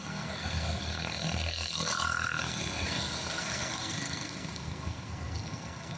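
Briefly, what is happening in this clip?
A motorcycle passing by on the road.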